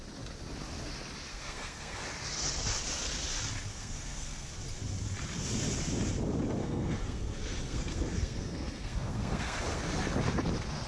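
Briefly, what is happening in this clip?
Wind buffeting an action camera's microphone during a downhill ski run, a constant low rumble, with skis hissing and scraping over packed, groomed snow in repeated swells as the skier turns.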